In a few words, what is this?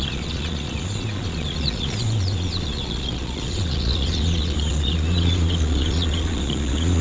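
birds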